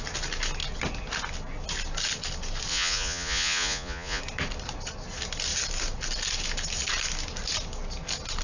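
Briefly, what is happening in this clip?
Foil trading-card pack wrappers being torn open and crinkled by hand, an irregular run of crackles and rips.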